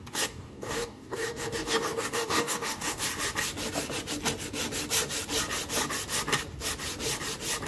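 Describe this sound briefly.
Sandpaper rubbed by hand over the edges of pine boards in quick back-and-forth strokes, a dry rasping scrape.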